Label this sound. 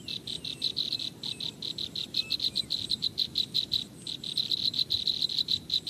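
insect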